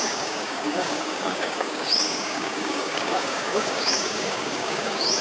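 Outdoor natural ambience: a steady high hiss of insects, with a short high call that rises and then levels off, repeated four times about every one to two seconds.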